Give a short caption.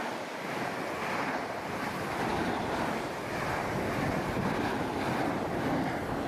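A train running through the station: a steady rushing rumble of wheels on the track, without tones or pauses.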